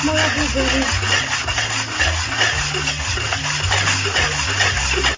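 Steady gritty scraping and sloshing of a hand working a lump of clay in a ceramic pot of brown clay slip, with faint voices behind. It cuts off suddenly about five seconds in, leaving a much quieter background.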